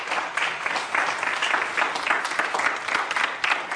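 Audience applauding after a spoken-word poem, a dense patter of many hands clapping.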